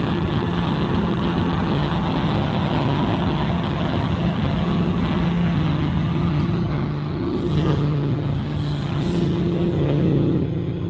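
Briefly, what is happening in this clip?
Heavy Tatra off-road trucks running their diesel engines under load on a dirt track, the engine note stepping up and down in pitch as they work.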